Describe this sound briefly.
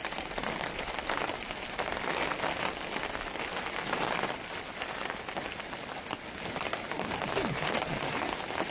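Heavy rain falling steadily, a dense patter of drops with small swells in strength.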